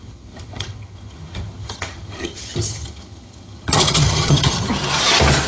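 Oven being opened and a foil-covered metal baking tray handled: faint clicks at first, then from about three and a half seconds in loud metal scraping and clanking with two dull thumps, and a loud clatter near the end.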